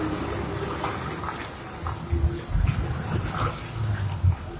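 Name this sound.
truck engine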